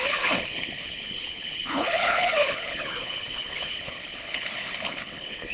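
Forest insects trilling steadily at several high pitches, with two animal calls that rise and fall in pitch, one near the start and one about one and a half seconds in.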